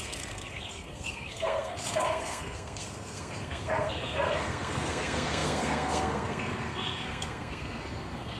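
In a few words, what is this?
animal calls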